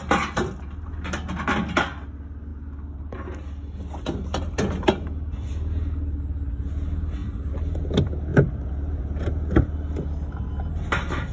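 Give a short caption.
Scrap metal being handled and loaded into a trailer, giving scattered sharp knocks and clanks over a steady low engine rumble.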